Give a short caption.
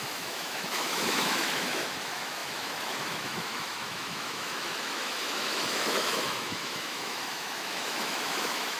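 Small sea waves breaking and washing up a sandy beach.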